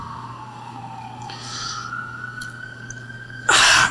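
A man sighs, a sharp breath out into a close microphone near the end of a quiet pause. Under it, a faint siren tone slowly falls and then rises again.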